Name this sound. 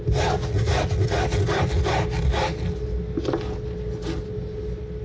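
scrub brush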